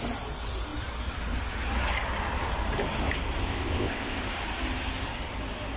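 Inside a moving city bus: a steady low rumble of the vehicle underway, with a loud airy hiss that sets in suddenly at the start and slowly fades.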